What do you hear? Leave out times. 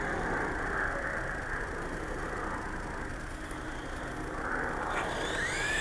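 Small electric motors and coaxial rotors of a Syma S033G toy RC helicopter whining and buzzing steadily in flight.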